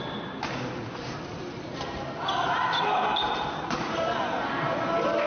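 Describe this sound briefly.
Badminton rally: sharp racket strikes on the shuttlecock and short squeaks of court shoes on the floor.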